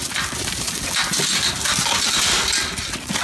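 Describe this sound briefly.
A flock of sheep trotting out through an opened gate, many hoof steps on dry dirt ground.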